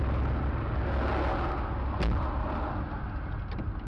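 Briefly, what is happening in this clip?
A car engine running steadily at idle, heard from inside the car, with two sharp clicks.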